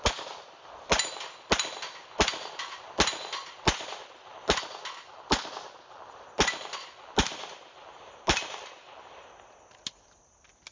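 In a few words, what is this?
pistol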